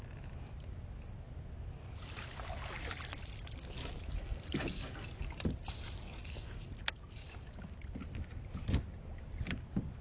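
Hooked redfish splashing at the surface beside a kayak, then a longer stretch of splashing and dripping water from about two seconds in as it is netted aboard, followed by scattered knocks and clicks of gear against the plastic kayak.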